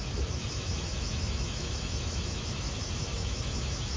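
Steady rush of a waterfall pouring into a pool, with a shrill insect chorus running over it.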